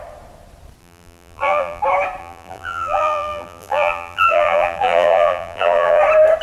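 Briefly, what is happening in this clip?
A pack of beagles baying on a rabbit's trail.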